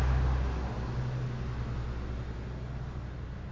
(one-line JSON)
{"title": "neoscenes: pull-out on 17", "date": "2010-08-05 23:14:00", "latitude": "37.16", "longitude": "-121.99", "altitude": "379", "timezone": "America/Los_Angeles"}